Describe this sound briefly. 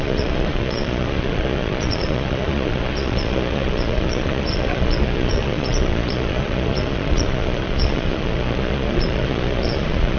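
Steady outdoor background of low rumble and hiss.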